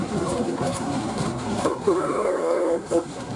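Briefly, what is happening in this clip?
Coal-fired 0-4-2 tank steam locomotive running, heard from its footplate.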